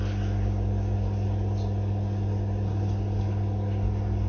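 A steady low electrical or appliance hum, with faint, soft strokes of a knife cutting through cracker dough on a silicone baking mat.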